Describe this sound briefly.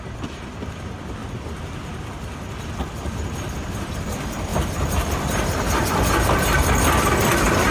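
Passenger train hauled by the 1926-built steam locomotive G42 passing close by. It grows louder as it approaches.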